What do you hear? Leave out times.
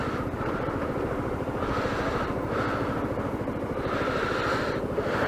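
Motorcycle engine running slowly, a steady low rumble with fine even pulsing, heard through a helmet-mounted microphone.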